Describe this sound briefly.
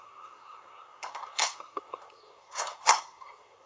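WE L85A2 gas blowback airsoft rifle firing on full auto.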